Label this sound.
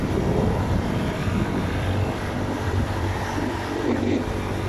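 motorcycle engine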